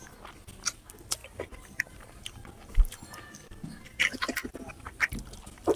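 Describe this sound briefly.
Close-miked eating sounds: chewing and squelching as a hand mixes rice with curry, with scattered small clicks and snaps.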